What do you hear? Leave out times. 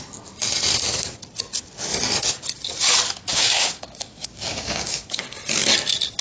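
A knife blade cutting and scoring brown cardboard in a run of short, irregular scraping strokes, mixed with cardboard pieces being slid and handled on a tabletop.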